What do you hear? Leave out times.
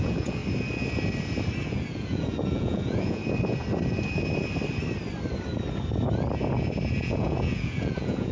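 Electric fishing reel's motor whining as it winds line.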